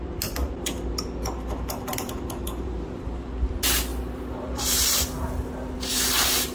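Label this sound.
spray can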